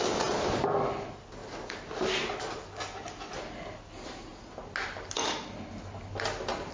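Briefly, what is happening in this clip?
Copper stitching wire being cut into short lengths with cutters: a string of sharp snips and clicks amid handling noise.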